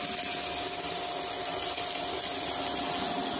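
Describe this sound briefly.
Shark vacuum cleaner running steadily with its upholstery tool sucking up loose confetti and glitter bits. A steady motor hum sits under a rush of air that rises and falls several times.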